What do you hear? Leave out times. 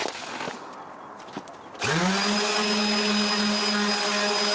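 Electric polisher with an orange foam pad running at a steady pitch while buffing epoxy resin with polishing paste.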